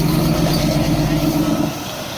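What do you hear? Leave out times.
Fire ladder truck driving past on the street, with engine and road noise.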